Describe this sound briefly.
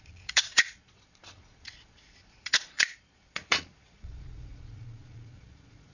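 Knipex automatic wire stripper clamping and stripping cable ends.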